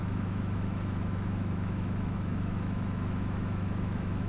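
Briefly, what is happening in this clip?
Golf cart engine driving along a road.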